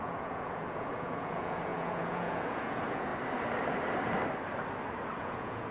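Steady street traffic noise with a city bus driving away, a low engine hum audible early on under the general road noise. The sound swells a little about three and a half seconds in, then drops slightly.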